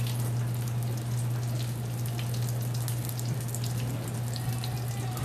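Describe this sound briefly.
Breaded chicken pieces frying in shallow oil in a pan: a steady sizzle full of small crackles over a low steady hum.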